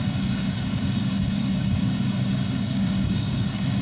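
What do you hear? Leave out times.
New Holland combine harvester cutting grain, its engine and threshing machinery running with a steady drone that grows gradually louder as it comes closer.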